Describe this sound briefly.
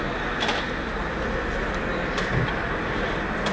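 Steady din of a large, busy exhibition hall, with a few short sharp clicks.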